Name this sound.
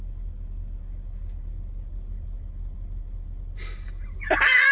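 traffic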